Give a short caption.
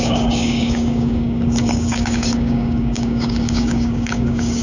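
Glossy chrome-finish trading cards handled by hand, with scattered short, soft clicks and slides of card stock against card and fingers. A steady low hum runs underneath.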